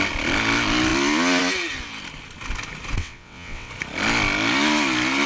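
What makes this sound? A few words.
dirt bike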